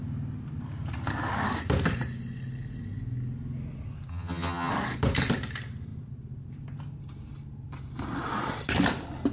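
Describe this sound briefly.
Hands handling die-cast toy cars and their packaging.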